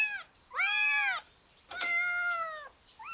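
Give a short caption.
Kittens meowing over and over, about a dozen high calls that rise and fall in pitch, excited by the smell of chicken.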